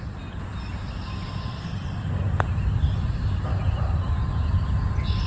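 Wind rumbling on the microphone over an open green, with a single light click about two and a half seconds in as the putter strikes the golf ball. Faint bird chirps are in the background.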